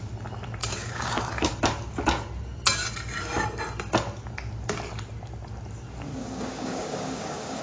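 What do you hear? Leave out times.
A spatula scraping and knocking against an aluminium kadhai while it stirs a thin, watery jackfruit curry.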